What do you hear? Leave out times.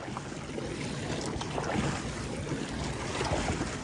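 Water splashing and sloshing against the plastic hull of a sit-on-top kayak as it is paddled through light chop, with wind buffeting the microphone.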